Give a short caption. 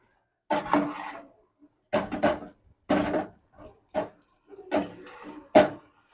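A metal spoon scraping and knocking inside a metal cooking pot as thick cooked rice is stirred.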